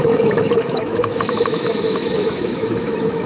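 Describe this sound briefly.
Underwater sound recorded by a diving camera.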